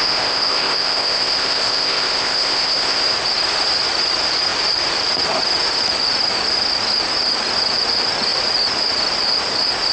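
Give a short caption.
A steady chorus of crickets and other insects.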